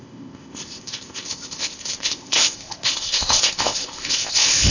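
Kitten batting and chasing a crumpled paper ball across the floor: scattered light crinkles and pattering taps, growing busier from about halfway, with a louder rustling hiss near the end.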